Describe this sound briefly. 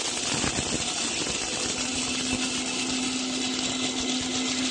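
Electric mixer grinder with a steel jar running, grinding whole wheat into coarse broken wheat.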